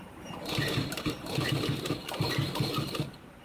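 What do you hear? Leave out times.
Domestic sewing machine stitching piping onto a blouse neckline.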